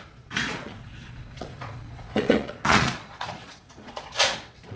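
Kitchen clatter as a blender shake is put together: a plastic blender jar, its lid and small containers knocked and set down on a wooden counter, a handful of sharp knocks, the loudest near the end.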